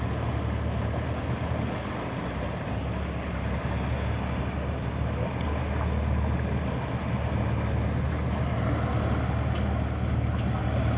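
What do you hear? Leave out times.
Motorboat engine running steadily, a low rumble, with wind on the microphone.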